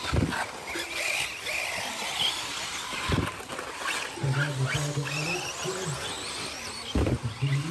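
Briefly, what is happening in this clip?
1/10-scale RC buggies racing on a dirt track, their motors whining up and down in pitch as they speed up and slow down.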